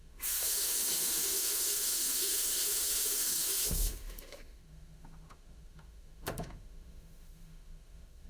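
Single-lever mixer tap running a thin stream of water into a washbasin. The water starts just under half a second in and stops about three and a half seconds in with a loud thump. A single short click follows near the end.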